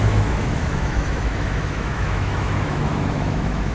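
Steady traffic on a wet multi-lane road: the low rumble of car engines under a continuous hiss of tyres on rain-wet pavement.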